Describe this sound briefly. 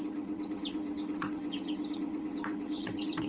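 Young chicks peeping: many short, high, downward-sliding peeps in quick runs throughout, over a steady low hum.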